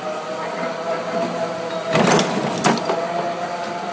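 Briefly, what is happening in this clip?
Golf cart driving across a shop floor, its drive running with a steady whine.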